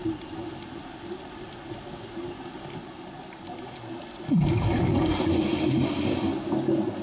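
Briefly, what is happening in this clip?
Underwater audio of a scuba dive: a faint steady hiss.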